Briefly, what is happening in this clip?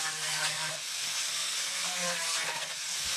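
Electric angle grinder with a cutting disc slicing through the thin plastic of a large water can. Its motor whine shifts in pitch as the disc bites and eases off, and breaks off briefly a couple of times.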